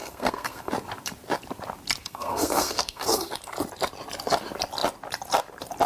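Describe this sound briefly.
A person chewing mouthfuls of kimchi and white rice close to the microphone: a dense, unbroken run of quick, sharp wet mouth clicks.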